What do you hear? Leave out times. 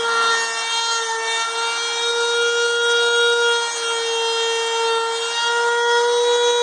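Makita router working as the spindle of a CNC router, running with a steady high-pitched whine as its bit cuts a letter out of a wooden board. The pitch dips slightly a few times as the bit bites into the wood.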